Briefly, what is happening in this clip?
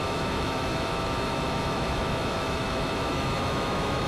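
An RC plane's motor and propeller heard from on board in flight: a steady whine over a constant hiss.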